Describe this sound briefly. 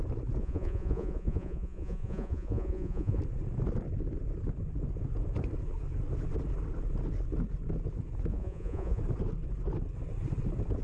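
Steady, loud wind rumble on a bike-mounted action camera's microphone as a mountain bike descends a rough forest trail, with frequent short knocks and rattles as the bike goes over roots and rocks.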